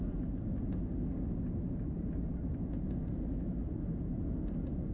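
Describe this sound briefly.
Cabin sound of a Boeing 737-800 landing: steady engine and airflow rumble on short final.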